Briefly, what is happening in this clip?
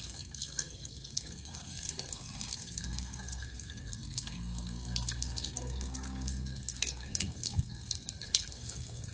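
Water running from a wall tap and splashing onto a tiled floor: a steady hiss broken by many small splashes and drips.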